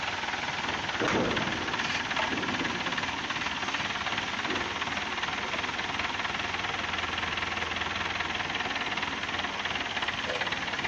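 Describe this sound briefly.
Voltas forklift engine running steadily.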